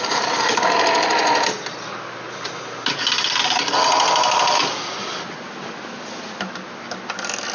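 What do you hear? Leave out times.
Rotary telephone dials being pulled round and whirring back to rest, digit after digit.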